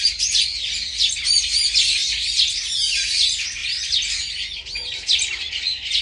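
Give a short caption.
Many small birds chirping and twittering together, the calls overlapping almost without a break.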